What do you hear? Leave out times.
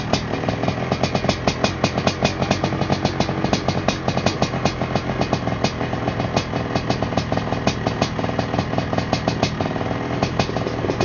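Honda CR480 two-stroke single-cylinder motocross engine running after start-up.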